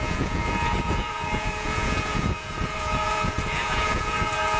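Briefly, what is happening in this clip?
Passenger train running, heard from aboard.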